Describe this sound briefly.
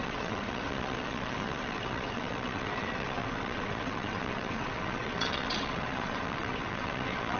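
Utility bucket truck's engine running steadily, with a few light knocks over it.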